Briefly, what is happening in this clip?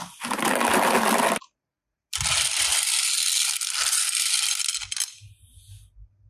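Hard plastic toys and beads clattering.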